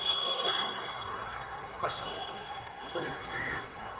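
A man talking in conversation, with a thin, steady high tone sounding in the first second.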